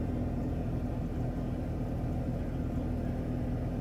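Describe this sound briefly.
Steady low engine rumble with a constant hum.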